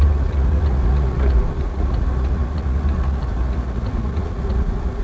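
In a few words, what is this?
turn signal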